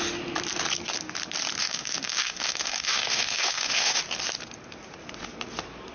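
Wrapper of a hockey card pack being torn open and crinkled, a dense crackling that runs for about four seconds, then quieter handling of the cards.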